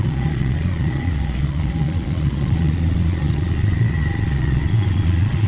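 Motorcycle engine running at idle in stopped traffic: a loud, steady low rumble that grows a little stronger in the second half.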